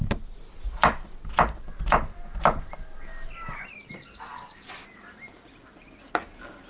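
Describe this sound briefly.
Chef's knife chopping potatoes on a wooden cutting board.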